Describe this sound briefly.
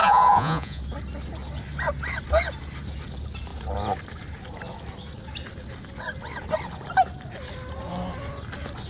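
Domestic geese feeding together, giving short honks and calls.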